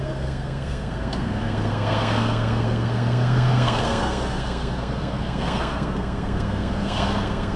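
Vehicle engine heard from inside the cab: a low, steady hum that grows louder about one and a half seconds in as the vehicle pulls away from a stop, then settles as it cruises, with road noise throughout.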